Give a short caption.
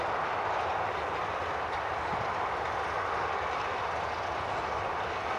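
Brush Type 2 (Class 31) diesel locomotive, with its English Electric 12SVT engine, running as it hauls a passenger train along the line. The sound is steady and barely changes.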